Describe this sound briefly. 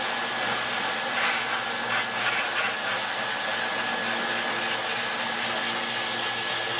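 Dog grooming dryer blowing a steady rush of air with a thin whine over it.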